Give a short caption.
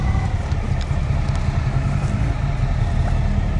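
Suzuki V-Strom 1000's 1037 cc V-twin engine running steadily, a continuous low rumble with no change in pitch.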